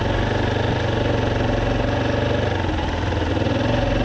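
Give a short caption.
Off-road motorcycle engine running at low, slowly rising and falling revs as the bike rides over rough ground, with no hard revving.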